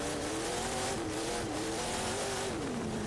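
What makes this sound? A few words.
car engine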